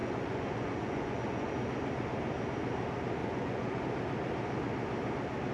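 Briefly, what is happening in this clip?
Marine diesel generator engines running in a ship's engine room: a loud, steady machinery drone with no change and no separate knocks or clicks standing out.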